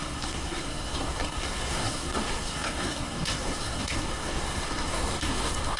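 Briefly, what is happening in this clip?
Sweet-pumpkin hotteok sizzling on an oiled flat griddle, a steady frying hiss.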